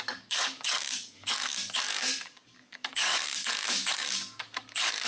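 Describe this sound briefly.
Cordless Milwaukee Fuel impact wrench hammering in four short bursts as it runs down the camshaft sprocket bolts on an LS V8's timing set.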